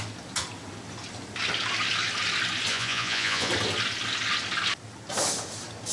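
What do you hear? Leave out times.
Metal kitchen utensils clinking and knocking against steel pans and bowls, over a steady low hum.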